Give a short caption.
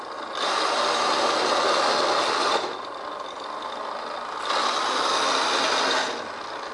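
Electric drive motor and gears of a battery-operated KX 2000 radio-controlled space car whirring in bursts as it is driven and turned.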